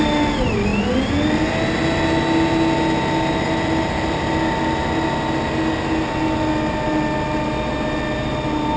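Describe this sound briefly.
Hooklift truck's engine running at raised speed to drive its hydraulics, with a steady whine as the hook arm hoists and tilts the dumpster.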